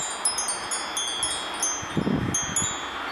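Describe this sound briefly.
Wind chimes tinkling.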